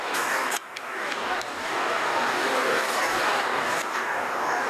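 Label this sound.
background noise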